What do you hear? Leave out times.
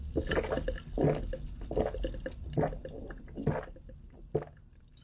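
A person drinking from a mug in big gulps.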